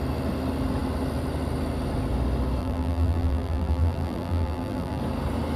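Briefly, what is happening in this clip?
Heavy earthmoving machinery's diesel engine running continuously, its pitch wavering a little as the revs change.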